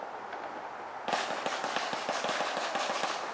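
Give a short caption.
Aerial fireworks going off one after another: sharp bangs, each trailing off into crackling.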